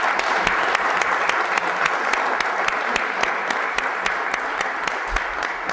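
A group of children applauding, with one pair of hands clapping close by in a quick, even beat over the crowd of claps. The applause breaks off near the end.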